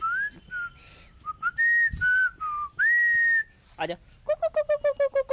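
A person whistling to call puppies: a string of short whistled notes that slide up and down, ending in one longer held note. Then, near the end, a fast run of short calls, about six a second, falling in pitch.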